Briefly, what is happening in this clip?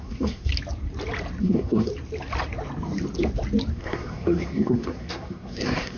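Water lapping and trickling against the hull of a small canoe, with uneven low knocks.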